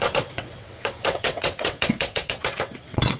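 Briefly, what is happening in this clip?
Hand tools working on metal tractor parts.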